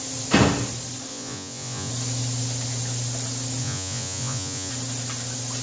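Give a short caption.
Steady loud hiss and low hum of decontamination-room machinery, with a few sharp knocks spread through.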